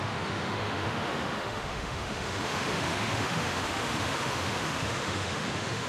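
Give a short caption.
Waterfall water falling and splashing, a loud even rushing noise.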